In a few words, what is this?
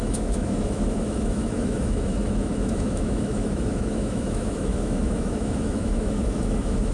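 pickup truck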